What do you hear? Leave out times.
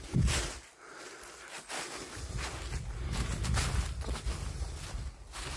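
A hiker's footsteps on a forest floor, with rustling of undergrowth and handling noise from a handheld camera.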